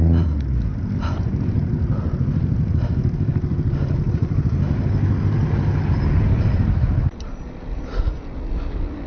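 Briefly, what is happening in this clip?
Wind rushing over a cyclist's action camera during a road ride.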